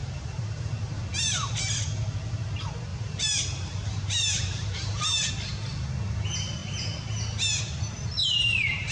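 A scattered series of about nine short, high-pitched squawking animal calls, the last two longer and sliding down in pitch, over a steady low background rumble.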